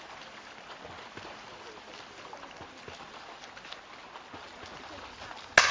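A single loud crack of a starting pistol about five and a half seconds in, giving the start signal for a triathlon mass swim start, with a short steady tone hanging after it. Before it, a low background of voices from the waiting crowd; after it, a rising hiss as the first splashing of the swimmers begins.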